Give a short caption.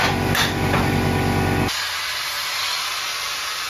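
A mallet knocks a steel cross member into a truck frame, four quick blows.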